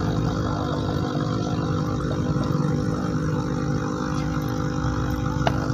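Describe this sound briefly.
Aquarium air pump humming steadily, with air bubbling up through the water from its air line.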